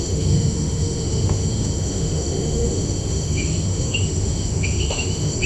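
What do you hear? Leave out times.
Steady chorus of crickets chirping, a high continuous buzz with a fast pulsing texture, over a low background rumble. A few short high chirps from another source come and go.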